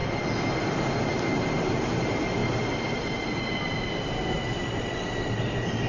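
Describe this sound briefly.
Orange-and-green-striped JR East commuter electric train pulling out from a station platform: a steady rumble of wheels and motors with high whining tones held throughout, sinking slightly in pitch.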